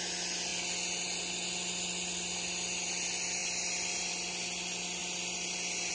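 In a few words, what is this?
pressure washer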